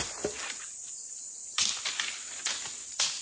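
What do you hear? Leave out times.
Wood being handled for shelter building: scattered sharp knocks and snaps of sticks and branches, about a dozen, with two short stretches of rustling, over a steady high hiss.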